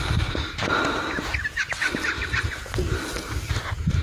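Bare-nosed wombat cropping and chewing grass close by: a scatter of short, crisp tearing and crunching clicks, with a quick run of high little clicks around the middle.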